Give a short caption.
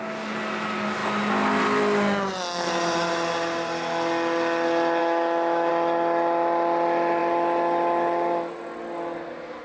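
Alfa Romeo 145 hill-climb race car's four-cylinder engine at full throttle, revving up through the gears with a sudden drop in pitch at each shift.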